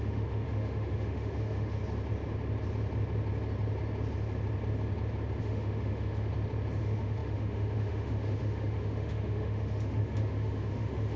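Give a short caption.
Inside a 2011 NABI 416.15 transit bus on the move: its Cummins ISL9 diesel engine runs with a steady low drone.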